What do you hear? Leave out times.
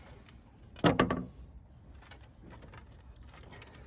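Rubber mallet dressing code 4 lead flashing flat against the brickwork, with a plate held behind the lead.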